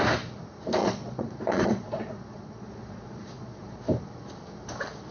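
Three sharp clacks less than a second apart, the first the loudest, then a softer one later, as a spring hose clamp is worked onto a rubber heater hose.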